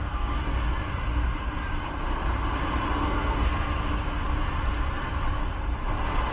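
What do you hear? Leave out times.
Motorcycle engine running steadily while riding, with a strong low rumble of wind on the microphone.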